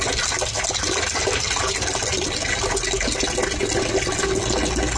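Water splashing and running while hands scrub a wet, soapy Rottweiler's coat, with a faint steady hum underneath.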